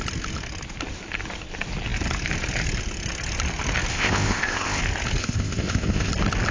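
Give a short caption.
Wind rushing over the microphone and the rumble of a mountain bike rolling down a dirt trail. The rush swells and dips with speed.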